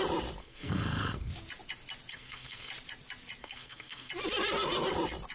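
A horse whinnying at the start and again about four seconds in, with a short noisy burst about half a second in. A countdown timer's clock ticks about three times a second underneath.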